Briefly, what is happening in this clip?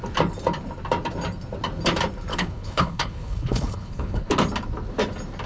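Toyota Tacoma's under-bed spare-tire hoist being cranked by hand through the bumper with the jack-handle extension rod, giving a rapid, uneven run of ratcheting clicks as the mechanism turns.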